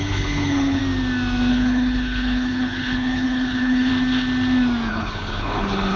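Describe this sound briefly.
Radio-controlled model airplane's motor and propeller heard from a camera on board.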